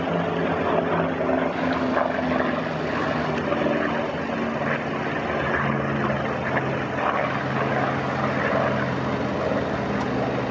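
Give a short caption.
Propeller-driven fighter plane flying overhead.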